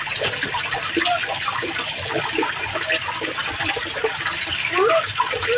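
Running water in a rice-field irrigation channel, a steady rushing hiss, with faint voices about four and a half seconds in.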